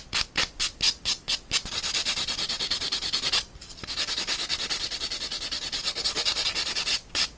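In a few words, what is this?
nail buffer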